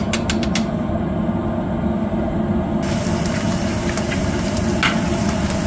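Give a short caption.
Chopped onions sizzling in hot oil in a non-stick pot, stirred with a plastic slotted spoon, with a few sharp knocks of the spoon against the pot.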